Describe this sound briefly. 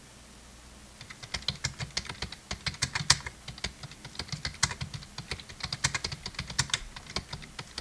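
Typing on a computer keyboard: rapid key clicks in uneven runs with short pauses.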